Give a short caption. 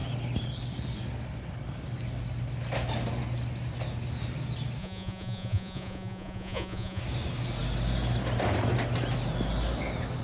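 Waste Management garbage truck's engine running steadily down the street, with several clanks and knocks.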